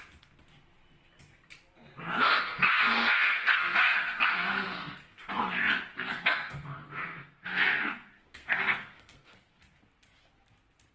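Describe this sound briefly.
Two dogs barking and growling at each other.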